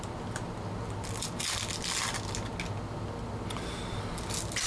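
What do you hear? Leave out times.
Panini Optic basketball card packs being torn open one after another, the foil wrappers crinkling.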